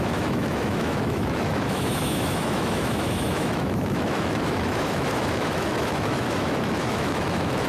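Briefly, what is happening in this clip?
Wind rushing hard over a phone microphone on a moving motorcycle, a loud steady roar mixed with engine and road noise.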